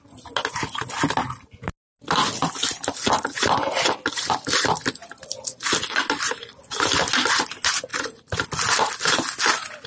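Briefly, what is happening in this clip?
Boiled potato being grated on a fine stainless-steel flat grater: many quick rasping strokes, with a couple of short pauses.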